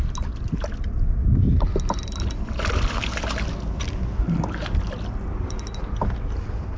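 Wind rumbling on the microphone, with scattered clicks from a spinning reel being wound in and water splashing as a hooked rainbow trout thrashes at the surface.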